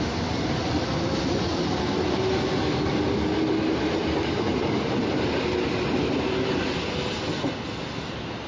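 Electric commuter train running along a station platform: a steady motor whine over the rumble of wheels on rail. The sound drops off sharply about seven and a half seconds in.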